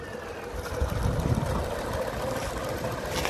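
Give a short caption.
Bowande live-steam model of an LMS Jubilee locomotive hauling a rake of carriages past on garden-railway track. The running and wheel clatter grow louder as it approaches.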